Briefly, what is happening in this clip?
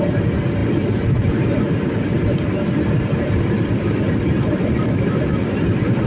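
Car running at about 100 km/h, heard from inside the cabin: steady road and engine noise with a low rumble and a faint steady hum.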